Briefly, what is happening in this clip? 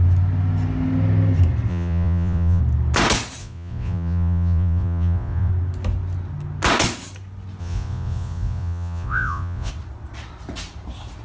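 Nail gun firing into plywood.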